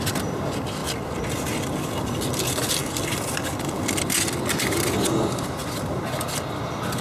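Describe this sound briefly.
Light scraping, rustling and scattered clicks as a hand works a strip of P120 sandpaper around the plastic coolant pipe of a Saturn's intake manifold, smoothing the rough spot.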